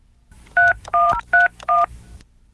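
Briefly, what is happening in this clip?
Touch-tone telephone dialing: a string of short two-tone beeps in two quick bursts.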